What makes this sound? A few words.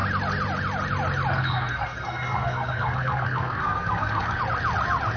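siren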